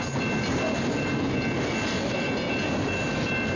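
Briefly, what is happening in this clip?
Double-stack intermodal container cars of a freight train rolling past, steel wheels running on the rails in a steady rumble, with a thin, steady high whine over it.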